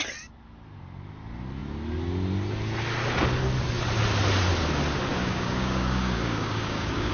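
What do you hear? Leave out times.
Land Rover Freelander's engine revving hard as it churns through deep mud, its pitch rising and falling again and again over a steady rush of splashing mud and tyre noise.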